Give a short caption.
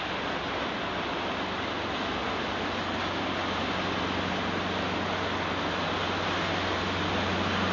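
Wind noise on the microphone over the steady low drone of a sports cruiser's Yanmar 240 hp turbo diesel stern drive running at speed on the water.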